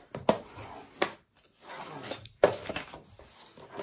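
Hand rubbing and pressing white cardstock down onto double-sided score tape, with paper rustling and about three sharp taps or clicks as the card is handled.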